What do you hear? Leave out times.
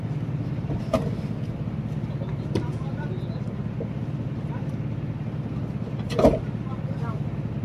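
A steady low engine hum runs throughout. Over it come a few sharp knocks as blocks of ice are handled into the hold.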